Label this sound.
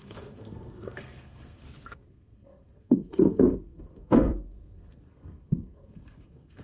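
sink tap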